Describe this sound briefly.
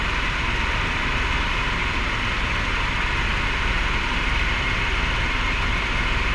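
Helicopter in steady flight heard from inside the cabin: a constant engine and rotor drone under a strong, even hiss.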